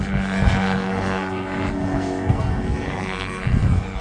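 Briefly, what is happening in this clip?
Engine of a radio-controlled Christen Eagle model biplane running steadily in flight, its pitch sliding slightly lower and getting gradually quieter as it flies away. Gusts of wind rumble on the microphone.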